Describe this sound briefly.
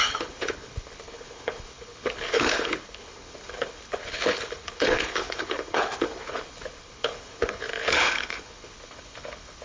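A knife cutting potato on a wooden cutting board, and the plastic lid of a push-down vegetable dicer clacking as potato chunks are pressed through its blade grid. Irregular knocks and clicks, with a handful of louder ones spread through.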